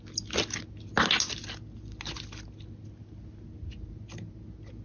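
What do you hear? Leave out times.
Glossy slime being squeezed and kneaded by hand, giving a scatter of small sticky clicks and pops. There are two louder, denser runs of clicks.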